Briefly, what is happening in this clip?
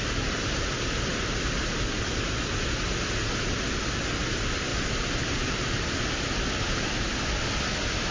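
Steady, loud roar of the Iguaçu Falls' plunging water.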